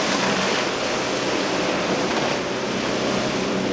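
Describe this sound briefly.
Breaking surf and churning water with outboard motors running through it. Early on the engine pitch swings up and down as the throttle works over the waves.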